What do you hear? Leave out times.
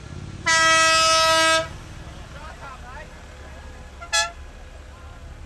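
Vehicle horns honking.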